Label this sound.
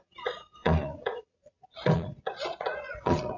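knocks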